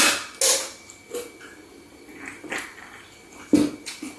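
A person eating pizza close to the microphone: chewing and lip smacks in short, separate bursts. Near the end comes a sip from a drink can.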